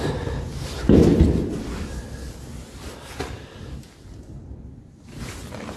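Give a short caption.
Scattered knocks and clunks on metal scaffolding and a metal ladder as someone climbs across onto the ladder, with rustling and handling noise between them.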